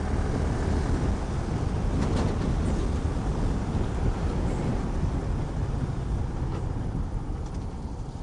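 Yamaha R15 V3's single-cylinder engine running at road speed, mixed with a steady rush of wind and road noise; the sound eases a little near the end.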